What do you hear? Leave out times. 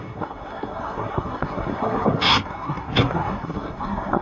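Kayak paddle strokes in sea water: irregular splashes and drips as the blades dip and lift, over water washing against the plastic sit-on-top kayak hull, with wind buffeting the microphone.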